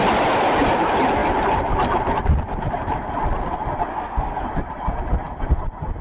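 Imerys china clay hopper wagons of a freight train rumbling past on the rails. The noise fades from about one and a half seconds in as the end of the train draws away, leaving a few low knocks from the wheels.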